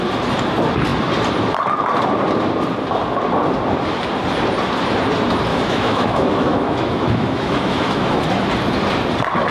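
Bowling-centre din from many lanes at once: a steady rumble of bowling balls rolling down the lanes, with pins clattering now and then.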